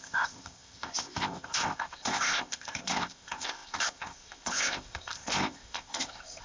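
Metal ladle scraping and knocking against a metal kadhai while stirring a thin, watery curry, in irregular strokes about one or two a second.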